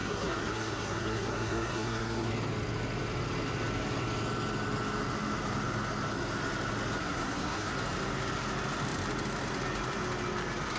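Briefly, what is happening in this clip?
2009 Fendt 820 Vario's 6.1-litre six-cylinder diesel engine running under load as the tractor climbs steel ramps onto a low-loader trailer.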